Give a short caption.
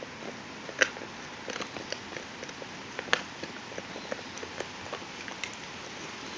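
Two dogs gnawing on elk antlers: their teeth scrape and click on the hard antler in irregular sharp clicks.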